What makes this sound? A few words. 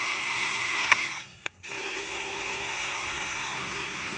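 toy excavator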